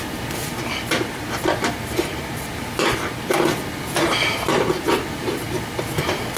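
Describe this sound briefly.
Adjustable wrench clinking and knocking against the terminal nut and the sheet-steel wall of the oven as it turns the bake element's terminal nut, in scattered metal clanks.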